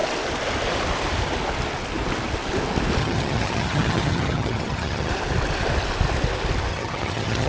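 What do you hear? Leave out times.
Small sea waves washing and splashing over low rocks at the water's edge.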